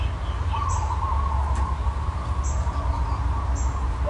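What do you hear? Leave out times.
Songbirds chirping steadily.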